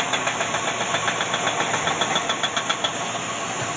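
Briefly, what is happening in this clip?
Heavy diesel engines of tracked earthmoving machines, a crawler bulldozer and excavators, running under load with a fast, even throbbing pulse.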